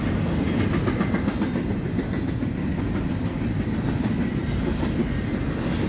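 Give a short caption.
Loaded double-stack container well cars of a freight train rolling past at steady speed: a continuous rumble of steel wheels on the rails, with clicks over rail joints.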